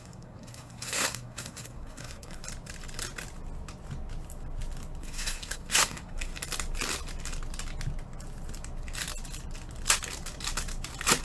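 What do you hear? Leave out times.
Plastic packaging crinkling and tearing in short, irregular bursts, as wrappers are handled and torn by hand.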